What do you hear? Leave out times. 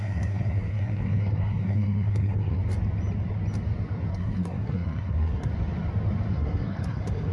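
TasRail TR class diesel-electric locomotives, TR13 leading, running with a steady low engine rumble as the freight train approaches slowly.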